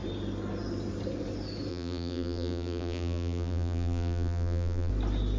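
Steady low hum of aquarium equipment, growing a little louder about halfway through, with faint high chirps now and then.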